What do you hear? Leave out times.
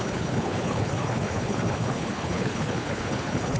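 Loud, steady rush of muddy floodwater and heavy rain, a dense noise without a break that changes abruptly a few times.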